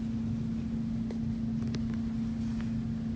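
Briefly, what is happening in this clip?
A steady low hum holding one pitch.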